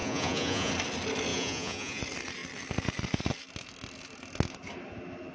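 MAG welding arc crackling steadily as an automatic welder lays a seam joining a spiral steel flight to its shaft. About two and a half seconds in, the crackle thins out into scattered sharp pops and clicks and grows quieter.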